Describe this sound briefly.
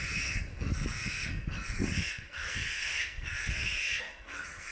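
A piglet squealing over and over while it is held and handled, its high, wavering cries following one another throughout.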